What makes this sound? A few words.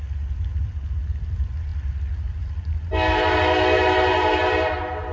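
train horn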